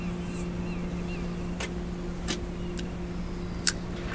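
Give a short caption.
Steady low engine hum with wind rumble on the microphone.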